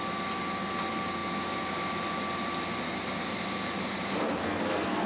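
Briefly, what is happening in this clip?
Automatic pallet system of a 5-axis machining cell moving a fixture pallet, over a steady machine hum with a thin high whine.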